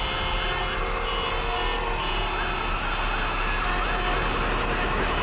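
Dense city traffic noise with a low rumble and sirens wailing over it.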